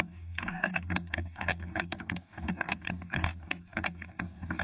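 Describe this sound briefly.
The luffing sail and loose sheets of a beached Pati Català catamaran flapping and whipping in strong wind. Their rapid, irregular cracks and slaps sit over a steady low rumble of wind on the hull-mounted microphone, with breaking surf.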